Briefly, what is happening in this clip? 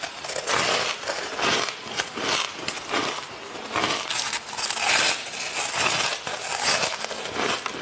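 Close-up biting and chewing of balls of packed shaved ice, a continuous run of crisp, irregular crunches.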